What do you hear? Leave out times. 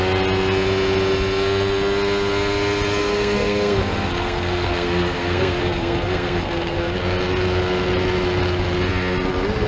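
Small-displacement sport bike's engine heard from onboard at racing speed, held high in the revs.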